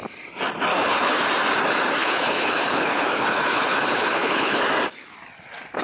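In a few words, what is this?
gas torch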